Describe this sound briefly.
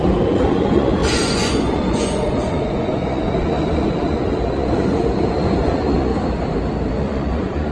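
5-car R160B subway train with Siemens propulsion accelerating out of the station: the traction motors' whine rises in pitch over a steady rumble of wheels on rail.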